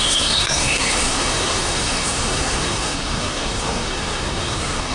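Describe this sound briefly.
Outdoor ambience.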